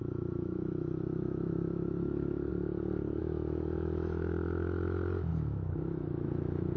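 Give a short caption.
Motorcycle engine running under way, heard close up from a camera on the bike.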